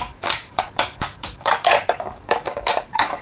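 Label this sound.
plastic parts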